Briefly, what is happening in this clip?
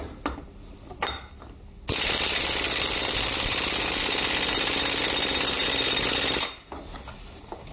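Impact wrench hammering on the nut on the transmission mainshaft at the centre of a Harley-Davidson belt-drive clutch.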